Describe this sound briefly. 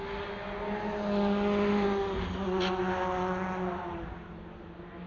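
Chevrolet Cruze WTCC touring car's turbocharged 1.6-litre four-cylinder engine running hard through a bend as it passes.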